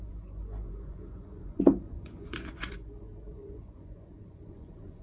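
Small plastic kit parts clicking against their plastic storage case as they are picked out by hand: one sharp clack about one and a half seconds in, then two lighter clicks close together.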